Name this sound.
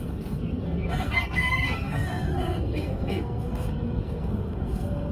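rooster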